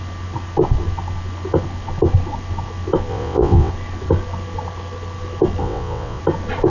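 Computer mouse button clicking, about a dozen faint short clicks at uneven spacing, pressed and released for each stroke of a drawing, over a low steady hum.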